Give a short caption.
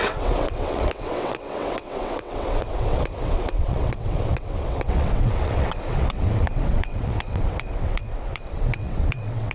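A hatchet used as a hammer, driving wooden stakes into sandy ground.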